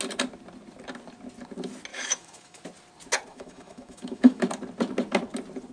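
Irregular light clicks and taps of metal parts being handled on a lathe's milling attachment and vise setup.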